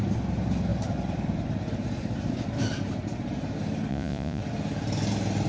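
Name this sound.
vehicle engine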